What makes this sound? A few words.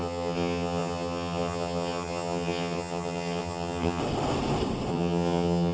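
steam locomotive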